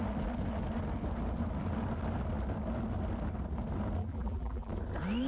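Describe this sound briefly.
Electric ducted fan jet of an RC model running, a steady hum under heavy wind rumble.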